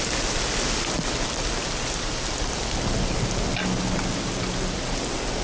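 Steady hiss of falling wet snow and rain, with a couple of faint clicks.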